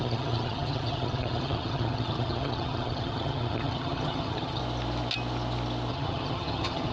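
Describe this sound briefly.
Aquarium bubble curtain and pump running steadily: bubbling water over a constant low hum.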